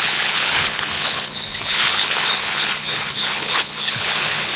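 Leaves and stems rustling and crackling as a young mountain gorilla feeds and shifts about in dense leafy undergrowth, with a thin steady high tone coming in about a second in.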